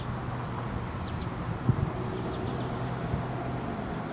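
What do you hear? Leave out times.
A low motor hum that shifts up and down in pitch.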